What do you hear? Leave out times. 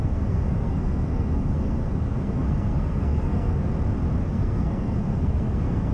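Steady in-flight noise of an Airbus A320: an even rush of airflow and engine rumble, heaviest in the low end.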